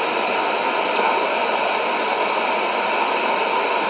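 Steady shortwave static and hiss from a Sony ICF-2001D receiver tuned to 9875 kHz AM, with no programme audible above the noise.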